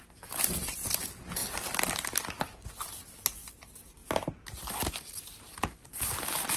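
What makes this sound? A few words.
paper mailer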